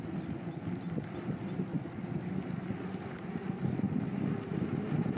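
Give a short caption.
Steady low rumbling noise of movement along a paved road, wind and motion on a handheld phone's microphone, with a few soft knocks.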